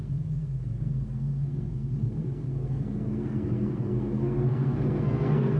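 A pack of modified rod speedway cars running slowly as they form up for a restart, a steady low engine drone. Over the last few seconds it rises a little in pitch and grows louder as the field starts to pick up speed.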